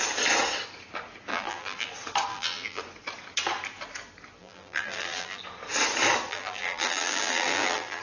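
A person slurping instant noodles in long sucking bursts, at the start and again about four and a half to seven and a half seconds in. Between the slurps come chewing and chopsticks clicking against a stainless-steel bowl.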